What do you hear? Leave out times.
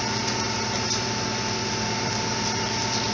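Steady indoor room tone: an even mechanical hum with a constant high whine, like a fan or ventilation unit running.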